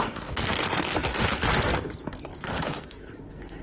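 Plastic shopping bag and food packaging rustling and crinkling as a hand rummages through groceries, in irregular bursts that die down near the end.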